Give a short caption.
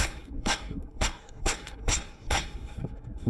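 Hand hammer striking a red-hot file held in tongs, about eleven sharp metal-on-metal blows: three spaced ones first.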